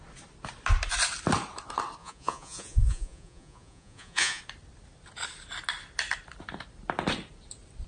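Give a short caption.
Hands handling small plastic containers and toys close to the microphone: irregular clicks, taps and crinkly rustles of plastic as lids and cases are opened and moved.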